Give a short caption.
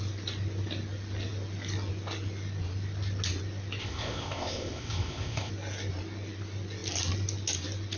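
Close-up eating sounds: chewing and biting on hand-eaten rice and a fried pakoda, with short sharp clicks and crunches scattered throughout.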